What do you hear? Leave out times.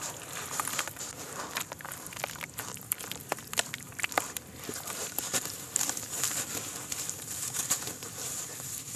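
Hands squeezing and crumbling wet, gritty mud in a plastic basin of muddy water: wet squelching, with clumps dropping and splashing back into the water.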